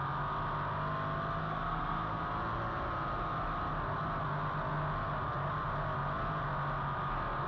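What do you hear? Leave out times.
A 305 sprint car's V8 engine running hard at speed, heard from inside the cockpit: a loud, steady engine note that rises and dips slightly with the throttle.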